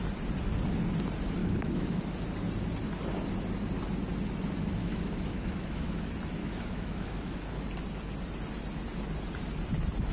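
Steady outdoor ambience in the wet aftermath of heavy rain, with a thin, high, steady whine that stops near the end and a single sharp click about one and a half seconds in.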